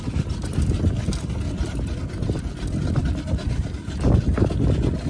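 Low, steady rumble of a motorboat running on the water.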